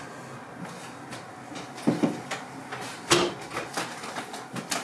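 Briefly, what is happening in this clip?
A wooden casement window with a metal latch being handled and shut.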